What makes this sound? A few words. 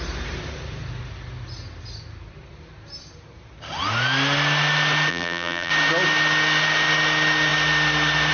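electric sander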